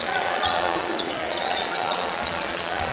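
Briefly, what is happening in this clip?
Steady murmur of a large indoor basketball crowd, with a basketball being dribbled on the hardwood court.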